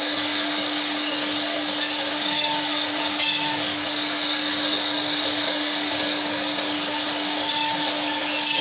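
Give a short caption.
Single-spindle CNC router (Holztek HT-1325) cutting circles out of a plywood sheet: a steady spindle whine over the even rushing noise of the bit in the wood and the dust extraction.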